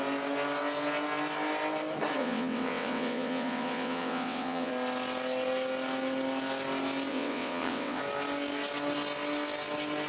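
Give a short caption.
BMW E30 race car's inline-six engine at full throttle, heard from inside the cabin, its pitch climbing slowly as the car pulls through a gear.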